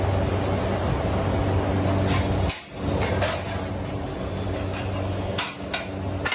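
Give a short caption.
Kottu roti being chopped on a flat iron griddle.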